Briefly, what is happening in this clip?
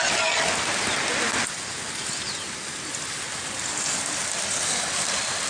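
Rustling and irregular bumps at the microphone.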